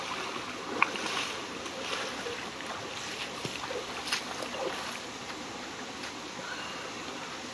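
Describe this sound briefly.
Steady rush of a shallow creek flowing over rocks.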